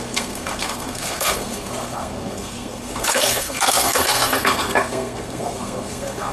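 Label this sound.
chain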